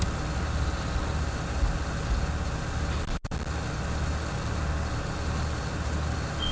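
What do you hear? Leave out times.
A steady low rumble, loud and unbroken.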